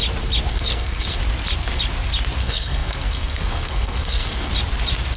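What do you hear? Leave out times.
Wood campfire crackling with scattered sharp pops over a steady rush of river water and a low rumble, while a bird chirps again and again in short high notes.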